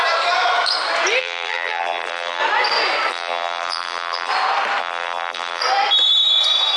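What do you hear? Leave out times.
Sound of a youth basketball game echoing in a large sports hall: continuous voices of players and onlookers calling out, with the ball bouncing on the court.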